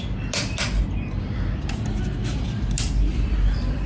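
Sharp clicks of a power switch being pressed to power up a car head unit on the bench: two quick clicks about half a second in and one more about three seconds in, over a faint low hum.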